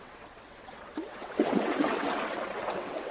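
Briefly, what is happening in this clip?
Shallow seawater washing over rocks at the water's edge.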